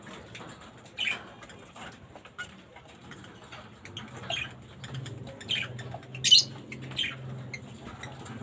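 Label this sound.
lovebird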